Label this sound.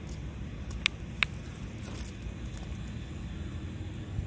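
dog collar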